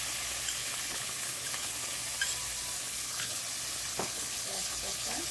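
Onion paste sizzling and frying in hot oil in a metal pot, with a few light clicks of a metal spoon stirring it against the pot.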